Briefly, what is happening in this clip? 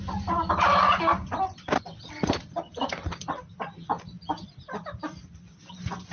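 Chickens clucking, with a rooster crowing.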